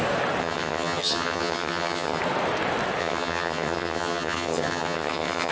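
Steady ballpark crowd murmur, with one sharp pop about four and a half seconds in as a pitch smacks into the catcher's mitt on a swinging strike three.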